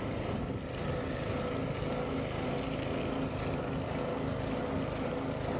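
Small engine-driven transfer pump running steadily, sucking maple sap out of a collection tank through a hose.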